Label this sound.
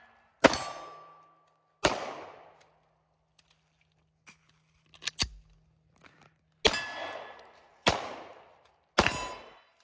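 pistol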